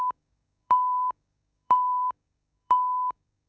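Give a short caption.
Countdown leader beeps.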